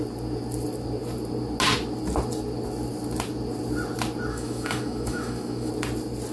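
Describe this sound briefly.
Kitchen knife chopping through shredded cooked chicken on a plastic cutting board: scattered soft taps and knocks of the blade against the board.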